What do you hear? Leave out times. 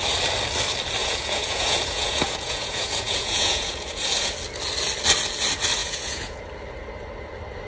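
Plastic packaging crinkling and rustling as it is handled and opened.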